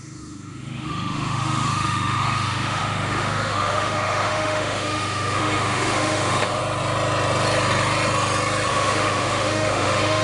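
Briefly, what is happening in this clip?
Kohler Command Pro 9.5 hp single-cylinder engine of a Countyline 30-ton log splitter running steadily, freshly running well after its carburettor was cleaned of dirt.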